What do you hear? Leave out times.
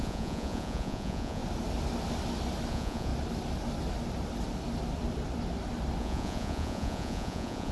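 Star Ferry's engine running with a steady low hum while the ferry manoeuvres alongside the pier, its propeller churning the water. Wind on the microphone.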